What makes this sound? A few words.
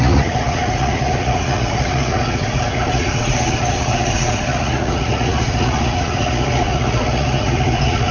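fire engine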